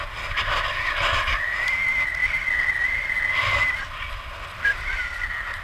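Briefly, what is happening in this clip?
Wind rushing over the camera microphone during a tandem paraglider flight, a low buffeting rumble with a few louder gusts, over a steady high whistling tone that wavers now and then.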